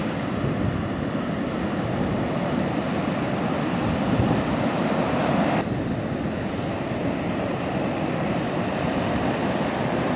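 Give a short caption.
Steady rushing wash of ocean surf breaking on a sandy beach, with wind buffeting the microphone.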